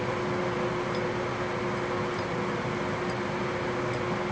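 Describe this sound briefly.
Steady room tone: a low, even hum and hiss.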